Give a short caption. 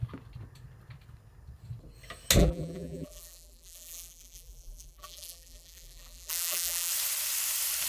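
A few knocks and clinks of cookware being handled.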